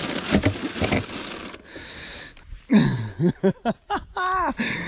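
A plastic bag of ice crinkling and ice crunching as it is moved about in a plastic cooler. About three seconds in come a few short wordless vocal sounds that slide in pitch.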